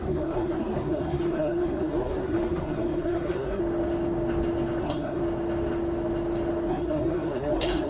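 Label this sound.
hum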